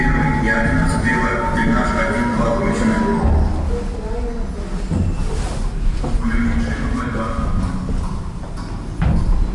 former nuclear missile silos, Lithuania
Cold War Museum. in the nuclear missile silos